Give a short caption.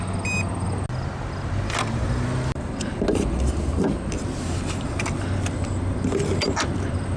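A charging adapter and a ChargePoint charging handle being plugged into a Tesla Model S charge port: several sharp clicks and knocks.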